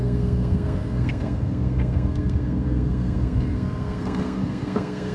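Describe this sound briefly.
Kubota U27-4 mini excavator's three-cylinder diesel engine running steadily under hydraulic work as the boom and bucket dig and the machine slews, with a few short sharp clicks over it.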